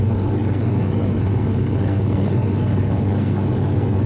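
Steady cabin drone of an ATR 72-500's Pratt & Whitney PW127 turboprops and propellers in flight: a loud, even low hum with a thin steady whine high above it.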